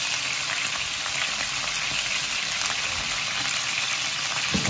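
Cubes of soy-marinated pork belly sizzling and crackling steadily in hot oil in a wok as they brown. A few low knocks come near the end.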